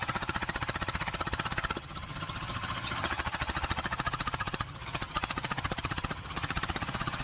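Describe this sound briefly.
Single-cylinder diesel engine of a công nông two-axle farm tractor-truck running hard with a rapid pounding beat.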